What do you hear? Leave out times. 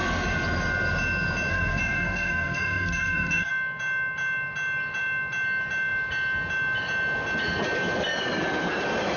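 GO Transit bi-level passenger train passing close by over a level crossing.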